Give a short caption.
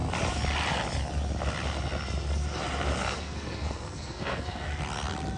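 Tron 7.0 electric RC helicopter flying, its rotor noise rising and falling in repeated surges as it manoeuvres.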